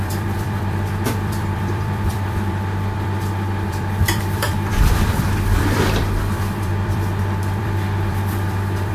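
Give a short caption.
A steady low hum throughout.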